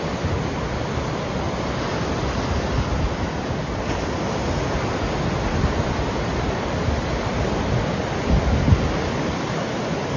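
Ocean surf breaking and washing up the beach in a steady rush, with wind buffeting the microphone at times.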